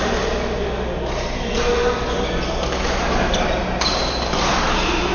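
Badminton rackets striking a shuttlecock during a rally: a few sharp smacks a second or two apart, the clearest about four seconds in, over the reverberant murmur of voices in a large sports hall.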